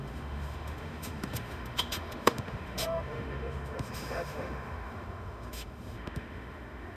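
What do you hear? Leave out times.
Tennis balls struck by racket strings.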